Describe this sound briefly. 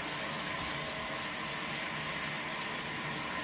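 Sawmill band saw running steadily.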